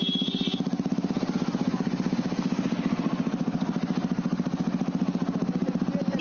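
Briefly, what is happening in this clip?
Small motorcycle engines running at a steady road speed close by, with a steady drone.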